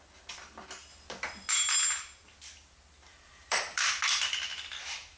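Office-chair parts being handled: light knocks and clicks, then a loud metallic clatter with a short ring about one and a half seconds in, and a cluster of hard knocks about three and a half seconds in that die away.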